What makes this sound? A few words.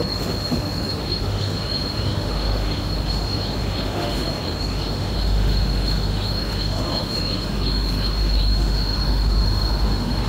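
chicken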